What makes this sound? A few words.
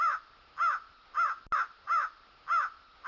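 partridge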